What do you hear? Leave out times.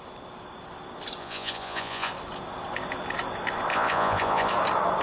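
Stainless-steel stovepipe sections being handled and fitted.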